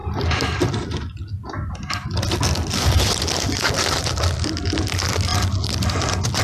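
A hen shifting about in her nest, making a dry crinkling, crackling rustle of straw bedding. It swells loudest around the middle.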